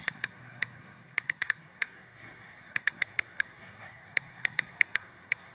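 Key-press clicks of a smartphone's on-screen keyboard as text is typed. The sharp, identical clicks come in four quick runs of four to six, about six a second, with short pauses between words.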